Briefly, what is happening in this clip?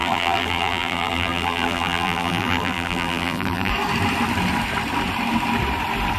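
Massey Ferguson 9500 Smart tractor engine running steadily under load as it drives a pipeline trenching machine, with a continuous mechanical clatter of the digging blades and soil.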